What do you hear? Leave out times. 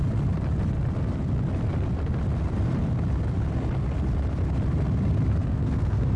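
Gipsy Major four-cylinder inverted inline engine of a DH-83 Fox Moth biplane, heard from its open cockpit.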